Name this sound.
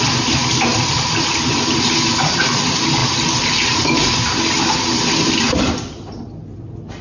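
water tap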